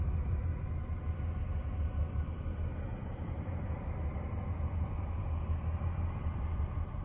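Deep, steady rumbling drone with faint held tones above it: the 'space sound' of Uranus's moon Miranda, spacecraft radio data converted into audio.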